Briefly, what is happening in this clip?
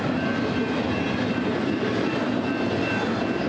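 BNSF double-stack intermodal freight train passing close by at a level crossing.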